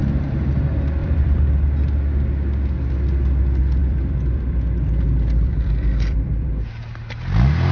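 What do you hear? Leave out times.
Ford Sierra's 2.0-litre Pinto four-cylinder engine and road noise heard from inside the cabin while driving, a steady low drone.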